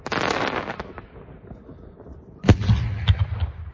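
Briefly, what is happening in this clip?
Aerial firework shells bursting. The rumbling echo of one shell's burst dies away.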